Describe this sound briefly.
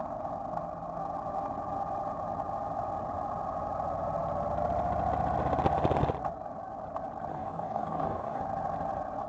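Motorcycle engine running under way, heard from the bike itself, its pitch drifting slowly up and down with speed.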